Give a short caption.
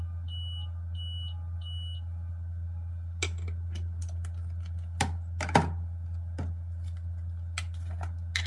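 Steady low electrical hum with scattered clicks and taps of bowls, bottles and utensils being handled on a kitchen counter.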